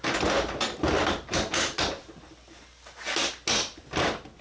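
Knocks and clunks of tools and their cases being handled and set down: a quick run of them in the first two seconds, then four separate knocks near the end.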